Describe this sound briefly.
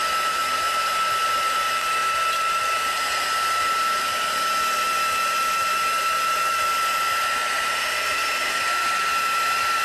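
Handheld craft heat tool (embossing heat gun) running steadily to heat-set alcohol inks: a steady whine from its fan over the rush of hot air.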